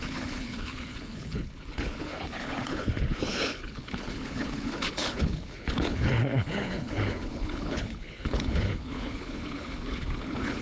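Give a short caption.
Transition Patrol mountain bike riding down a rough dirt trail: a steady rumble of tyres rolling over dirt and roots, with irregular clunks and rattles from the bike over bumps.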